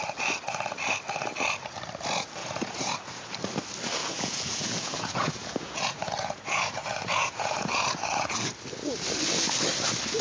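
English bulldog growling in runs of short, rapidly repeated bursts while pushing a bowling ball around in the snow. A burst of rushing, scuffing noise comes near the end.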